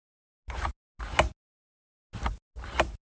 radio dial sounds for a button pack